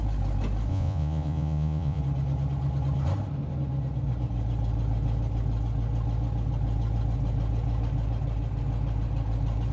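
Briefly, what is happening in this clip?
1984 Chevrolet K20 pickup's carbureted engine idling steadily, its choke already kicked down.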